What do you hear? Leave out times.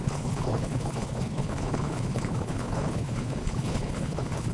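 Wind buffeting the microphone of a bicycle-mounted camera while riding, over a steady low rumble from the moving bike.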